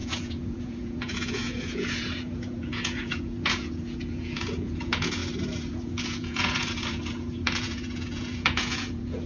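Coins clinking in a series of short, irregular jingles, as loose change is handled and set down on a checkout counter, over a steady low electrical hum.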